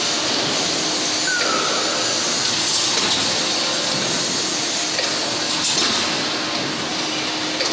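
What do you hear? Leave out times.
1600-ton hydraulic forging press and forging manipulator at work on a red-hot billet: a loud, steady machine noise with a steady hum.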